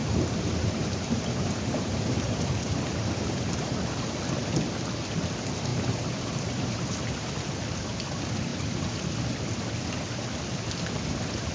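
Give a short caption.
Heavy rain falling steadily.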